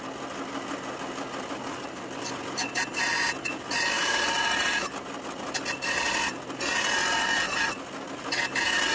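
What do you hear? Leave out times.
Drill press spinning a hole saw of about 4 inches that cuts a series of slots into the side of a wooden block.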